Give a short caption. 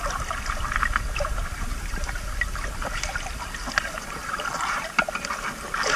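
Underwater sound of the sea picked up by a camera held below the surface: muffled sloshing water with a low rumble and many scattered crackling clicks.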